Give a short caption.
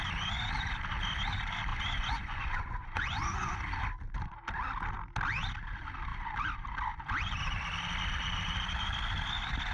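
RC monster truck driving fast over grass, heard from on board: the motor whines, rising and falling in pitch with the throttle and cutting out briefly a few times, over a constant rumble of the tyres and chassis.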